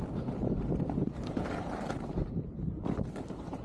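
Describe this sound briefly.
Wind rushing over the microphone and skis scraping and hissing over packed, chopped-up snow on a fast downhill ski run.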